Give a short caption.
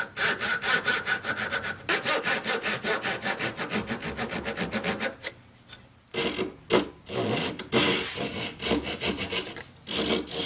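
Japanese pull saw cutting wood by hand in long runs of quick, even rasping strokes, with brief pauses. Shorter, irregular scraping strokes of a hand tool on the wood come first.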